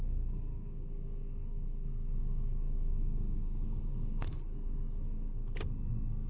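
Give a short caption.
Steady low rumble of engine and road noise inside a moving car's cabin.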